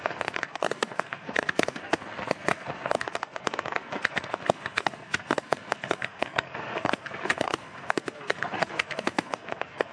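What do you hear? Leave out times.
Display fireworks.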